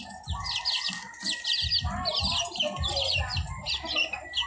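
Young chicks peeping continuously, many short high falling peeps a few each second, over soft low thuds.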